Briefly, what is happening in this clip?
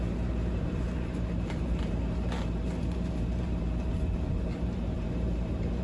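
A Bell Qualifier full-face motorcycle helmet being pulled on over a balaclava and settled on the head: faint rustling, scraping and a few soft clicks, over a steady low hum.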